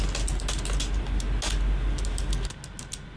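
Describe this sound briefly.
Fingers typing on a laptop keyboard.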